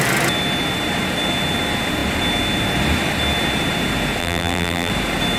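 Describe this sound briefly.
Vauxhall Corsa's 1.2-litre 16-valve four-cylinder Ecotec petrol engine (A12XER) idling steadily with the bonnet open.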